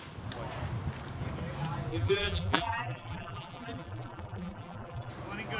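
A sharp pop of a pitched baseball hitting the catcher's leather mitt, with a second, thinner crack about three seconds later and faint voices from the field.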